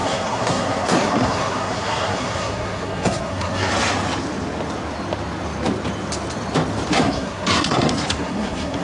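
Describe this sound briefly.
An armoured security van being unloaded: several sharp metal clunks and knocks from the van's hatch and the cash boxes being handled.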